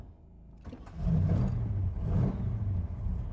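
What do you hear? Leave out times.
Footsteps and small knocks.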